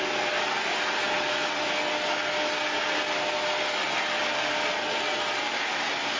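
Electric motor of a prototype electric car running steadily: a continuous whirring with a steady whine.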